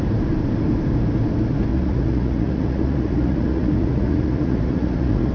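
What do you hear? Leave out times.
Steady cabin noise of a Boeing 777-200ER in flight during descent: the drone of its Rolls-Royce Trent 892 engines and air rushing past the fuselage, with a steady low hum and no change throughout.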